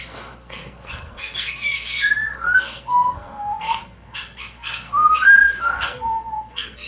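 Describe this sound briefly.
Yellow-naped Amazon parrot calling in short bursts: harsh squawks mixed with whistled notes that slide up and down.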